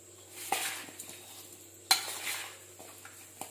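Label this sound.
food mixing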